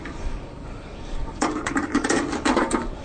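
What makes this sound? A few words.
grill lid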